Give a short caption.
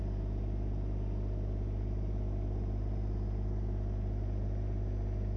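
New Holland Workmaster 25S compact tractor's three-cylinder diesel engine running steadily.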